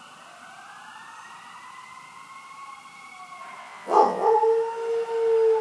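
A fire truck siren wails faintly, slowly rising and falling. About four seconds in, a dog breaks into a loud, long howl, held on one steady pitch as it howls along with the siren.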